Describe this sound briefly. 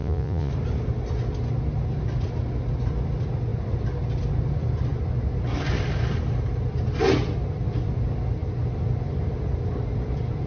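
Dexter T900 commercial front-load washer running, its drum tumbling a load of laundry with a steady low rumble and a faint hum.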